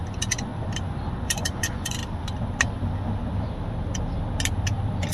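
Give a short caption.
Scattered light metallic clicks and clinks of open-end wrenches working the nut off a new fuel filter's mounting base, over a steady low hum.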